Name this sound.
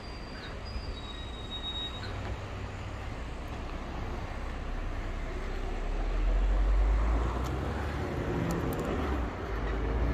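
vehicle noise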